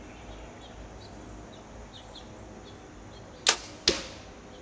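Bear Cruzer G2 compound bow shot: a sharp crack of the string at release, then a second sharp thud a fraction of a second later as the arrow strikes the target.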